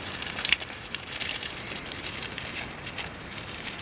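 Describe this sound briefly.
Footsteps and the small rubber wheels of a dog wheelchair crunching over a gravelly dirt path, with a steady hiss and many small scattered clicks and crackles.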